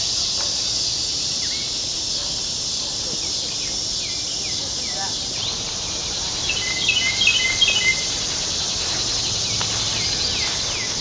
Disc Golf Course, Mississinewa Lake State Recreation Area, Peru, IN, USA - Birdsong and cicadas at Mississinewa Lake
Sounds heard at the disc golf course, Mississinewa Lake State Recreation Area, Peru, IN 46970, USA. Part of an Indiana Arts in the Parks Soundscape workshop sponsored by the Indiana Arts Commission and the Indiana Department of Natural Resources. #WLD 2020
Indiana, United States of America, 18 July 2020